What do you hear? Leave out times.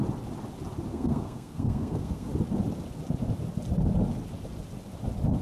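Rolling thunder over steady rain, a storm that rumbles in several swells.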